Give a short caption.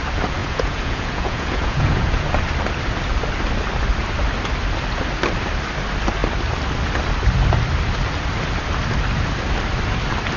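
Heavy rain falling steadily on a canvas tent.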